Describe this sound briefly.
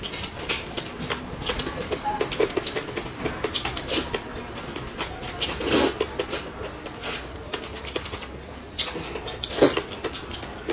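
A person slurping and chewing noodles, with chopsticks clicking against a plate now and then.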